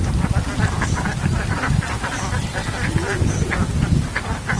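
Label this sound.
bird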